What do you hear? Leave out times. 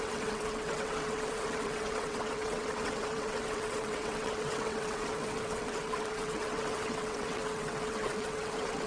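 A steady pure tone at about 432 Hz held without a break over an even bed of running-water noise. This is the backing of a subliminal affirmation track.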